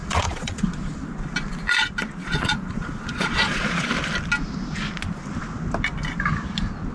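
Scattered clinks and knocks of hard objects being handled, the loudest just after one and a half seconds in, with a short rushing hiss about three and a half seconds in.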